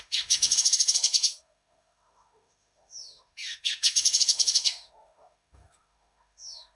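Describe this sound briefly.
Grey-headed canary-flycatcher (Culicicapa ceylonensis) singing.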